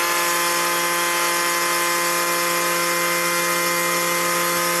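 CNC milling machine spindle running at a steady pitch as a diamond burr bit slowly cuts a 3 mm glass sheet in a water tray, a constant whine of many tones. The cut is vibrating heavily.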